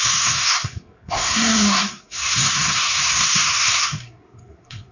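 Battery-powered toy metro train's small electric motor and plastic gears whirring in three bursts, the longest nearly two seconds, stopping about four seconds in.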